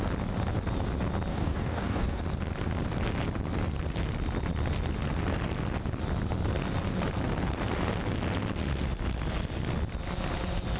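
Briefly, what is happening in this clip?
Multirotor drone's motors and propellers running steadily, picked up by the drone's own onboard camera, with wind on the microphone.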